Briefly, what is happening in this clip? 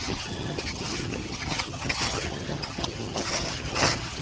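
Footsteps on a woodland trail thick with dry fallen leaves, at a steady walking pace, each step a short rustle.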